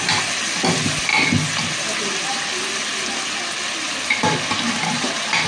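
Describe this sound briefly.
Chicken pieces, potatoes and onions sizzling in oil and spice paste in a metal kadai, a steady frying hiss.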